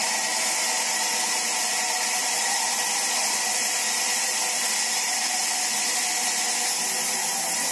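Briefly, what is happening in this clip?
Sawmill's powered saw running steadily as it cuts wood, a loud, even high-pitched hiss with a steady machine hum beneath.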